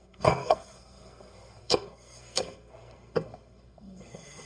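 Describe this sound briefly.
Handling of a stainless-steel cocktail shaker: about seven separate knocks and clinks, irregularly spaced.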